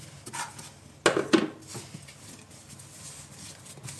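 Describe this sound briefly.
Hands kneading and pressing bread dough on a floured countertop: soft, faint rustling and squishing.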